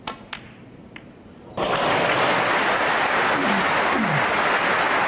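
Two sharp clicks of snooker balls, the cue ball struck and then hitting a red. About one and a half seconds in, a crowd breaks into loud applause, which keeps going.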